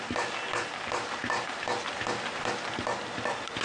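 Metal spoon stirring thick fermented idli batter in a steel vessel, clinking against the sides in a steady rhythm of about two to three clicks a second, over a faint hiss.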